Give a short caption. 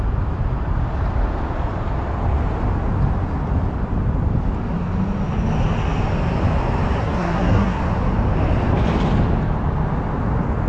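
Low rumble of wind on the microphone and road noise while riding a bicycle through city traffic.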